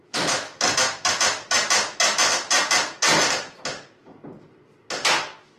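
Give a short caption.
Hammer blows on a wooden wall panel.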